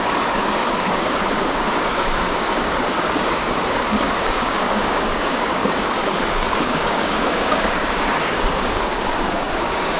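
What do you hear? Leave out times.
Small, shallow, rocky mountain stream flowing over stones: a steady rush of running water.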